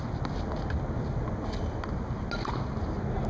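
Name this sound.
tennis racket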